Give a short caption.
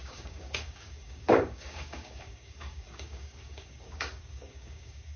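A few scattered knocks and clicks.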